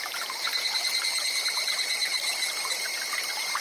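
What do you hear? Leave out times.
Forest stream babbling steadily.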